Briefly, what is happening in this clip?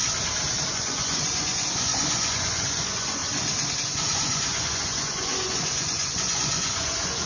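Automatic vertical form-fill-seal powder stick-pack machines running: a steady mechanical clatter and hum with a constant high hiss.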